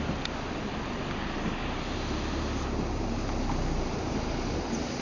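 Heavy rain falling steadily, over the low steady hum of an idling car, with a few sharp taps of drops.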